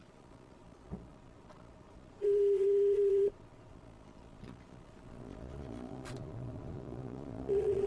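Two loud, steady beeps at one pitch, each about a second long, the second near the end. Between them a car engine runs low and rises a little.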